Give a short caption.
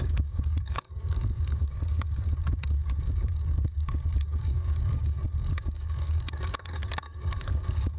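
Wind buffeting a bike-mounted action camera's microphone as a mountain bike rides down rough dirt singletrack: a loud, steady low rumble. The bike rattles over bumps.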